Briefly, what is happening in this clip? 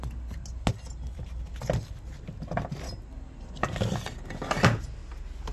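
Irregular clinks and knocks of an opened electric-scooter battery charger being handled: its metal heat sink, case and circuit board knocking and rattling against each other. A low steady hum runs underneath.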